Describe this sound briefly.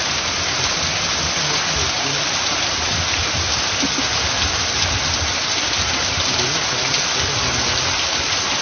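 Heavy rain pouring onto a street and roof, a steady hiss, with water running off the roof edge. A low rumble swells and fades underneath.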